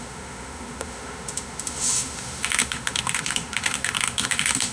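Typing on a computer keyboard: a few single key clicks, then a fast run of keystrokes about halfway through that lasts roughly two seconds.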